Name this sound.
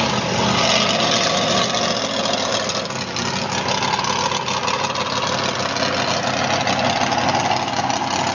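reversing beeper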